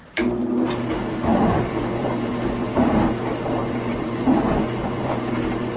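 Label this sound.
lathe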